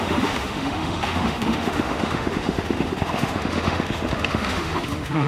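Irregular splashing and sloshing of shallow floodwater as a retriever moves through it, with brief low men's voices now and then.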